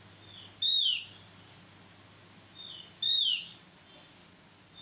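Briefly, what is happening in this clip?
Javan grey-throated white-eye (opior jawa) calling.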